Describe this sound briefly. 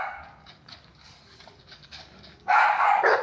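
A dog barking.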